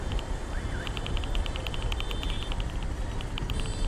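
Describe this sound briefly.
Yamaha R15 V4's single-cylinder engine running as the motorcycle slows in traffic, heard from the rider's seat.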